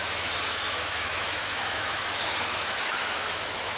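Radio-controlled 2WD race buggies running on a dirt track: a steady hiss with high motor whines rising and falling as the cars speed up and slow down, over a low steady hum.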